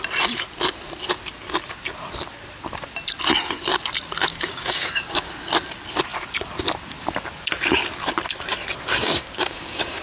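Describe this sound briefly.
Close-miked eating: a man biting and chewing crunchy mouthfuls of fresh cucumber and crispy-skinned duck larb, with many short crunches and smacks throughout.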